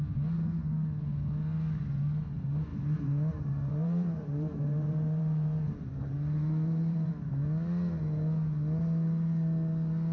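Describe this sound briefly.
Snowmobile engine revving hard through deep powder.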